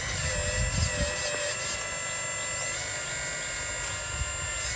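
Whine of a radio-controlled excavator's electric motors as it digs sand. The pitch steps up and down several times as the controls change, with a few dull knocks about a second in and two short clicks near the end.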